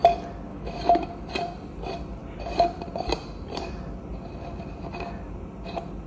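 Large glass bulb envelope of an induction lamp being screwed back onto its finned metal heat-sink base by hand: a run of small scraping clicks and ringing glassy clinks as glass and metal rub, thinning out after about four seconds.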